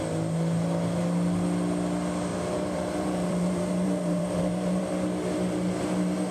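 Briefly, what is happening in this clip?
Race semi-truck's diesel engine held at high, steady revs during a burnout.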